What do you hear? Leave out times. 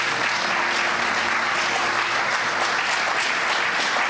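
Large audience applauding steadily, the clapping starting at once and holding an even level throughout.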